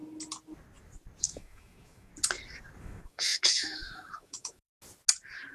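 A few faint, scattered clicks with soft rustles between them, picked up on an open microphone during a pause.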